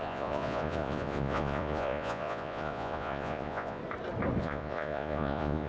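Footballers shouting and calling to each other on the pitch, with running footsteps and a few sharp knocks, over a thin crowd.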